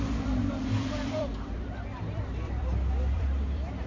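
Engine of a double-decker bus running close by, a droning hum that dips in pitch early on and a low rumble that swells in the second half, under the chatter of a crowd of voices.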